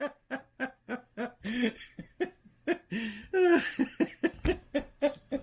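A man laughing: a long run of short, rhythmic bursts of laughter, loudest about three and a half seconds in.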